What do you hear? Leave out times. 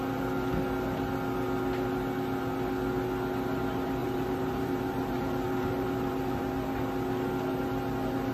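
Steady electrical hum of an idle vertical machining center, several even tones held at a constant level.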